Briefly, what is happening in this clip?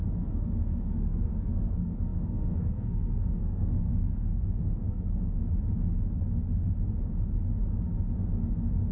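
A car driving at steady speed: a constant low rumble of tyres and engine.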